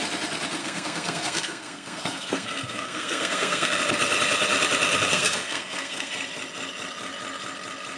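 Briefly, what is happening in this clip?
Swardman Electra battery-electric reel mower running over grass.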